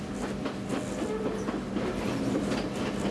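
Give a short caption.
Passenger train running, heard from inside a carriage by an open door: steady rumble and clatter of wheels on the track.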